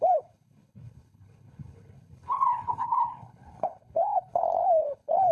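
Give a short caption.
Spotted dove cooing: three runs of quick, arched coos, with single higher-pitched coos between the runs. A low rumble sits underneath at times.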